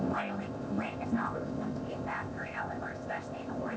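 A woman's voice speaking continuously, a television weather presenter heard through a TV's speaker, over a steady low hum.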